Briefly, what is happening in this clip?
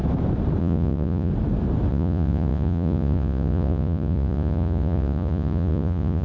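Steady road noise of a car driving on a rain-wet road: continuous tyre hiss and low wind rumble, with no distinct engine tone.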